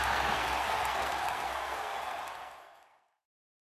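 A steady rushing noise with a low hum beneath it fades out and stops dead about three seconds in, leaving silence.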